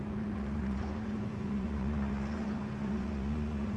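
Steady drone of a 54-foot Cheoy Lee trawler's diesel engine under way, heard from on board, with a constant hum and low rumble and a light wash of wind and water noise over it.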